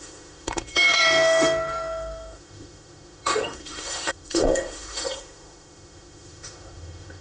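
Water poured into an aluminium kadhai, splashing and running. About a second in, a single bell-like ding rings out and fades over a second and a half; it is the loudest sound. A sharp click comes near the middle.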